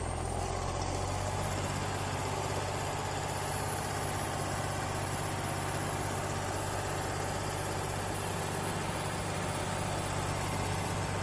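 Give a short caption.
Heavy wheeled tractor's diesel engine labouring under load as it tries to drive out of deep muddy water, its wheels churning water and mud.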